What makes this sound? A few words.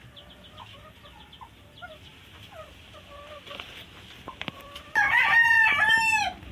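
chicken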